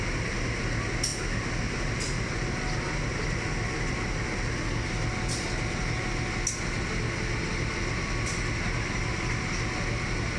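Diesel engine of a CC201 diesel-electric locomotive idling steadily with a low hum, standing at the platform. A few brief sharp clicks come over it, the loudest about six and a half seconds in.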